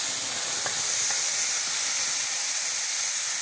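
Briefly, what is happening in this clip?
Chopped tomatoes hitting onions frying in oil in an aluminium pot.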